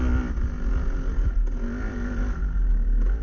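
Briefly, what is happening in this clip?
Yamaha YZ250 two-stroke single-cylinder dirt bike engine, heard from the rider's camera, revving up and down constantly as the throttle is worked over rough trail, with heavy rumble underneath.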